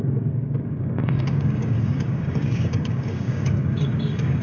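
Car engine and road noise heard from inside the cabin while driving slowly: a steady low rumble. From about a second in, brighter outside street noise with scattered clicks joins it.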